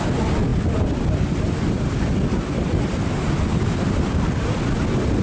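Steady wind buffeting the microphone: a constant low rumble with hiss over it, loud enough to cover anything distant.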